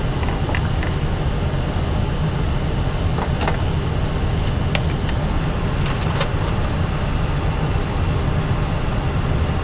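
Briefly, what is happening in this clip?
Steady rushing hum in the cockpit of a parked Airbus A320 with both engines shut down, its air conditioning running on APU bleed air.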